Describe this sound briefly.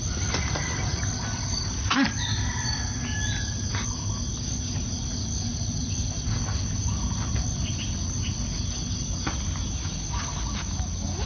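Steady high-pitched insect drone.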